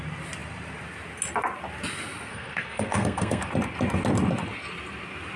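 Metal parts of a washing machine gearbox (clutch assembly) clicking and rattling against the steel base plate as it is handled and seated: a couple of sharp clicks a little under one and a half seconds in, then a quick run of rattling clicks for about two seconds.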